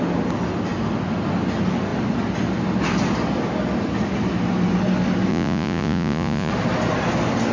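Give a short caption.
Steady low rumble of heavy engines and street traffic.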